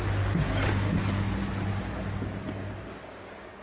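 Charles Austen ET80 linear diaphragm air pump running with a steady low hum that fades away over the last second, with a few sharp knocks in the first second or so.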